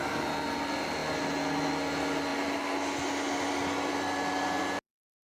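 Vacuum cleaner running, a loud steady whine, cutting off suddenly about four and a half seconds in.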